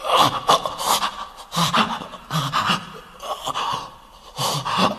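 A wounded man gasping and panting in pain: about a dozen short, ragged, uneven breaths, a few with a strained voiced edge.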